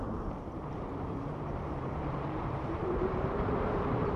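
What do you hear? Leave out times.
Wind rushing over an action camera's microphone as a tandem paraglider glides in flight.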